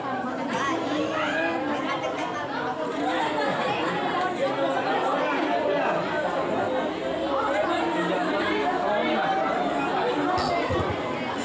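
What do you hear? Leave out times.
Many voices chattering at once: a steady, fairly loud babble of talk with no singing or instruments.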